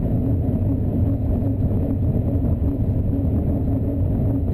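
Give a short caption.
Class 14 diesel-hydraulic locomotive running along the line, its engine giving a steady, deep drone as heard from inside the cab.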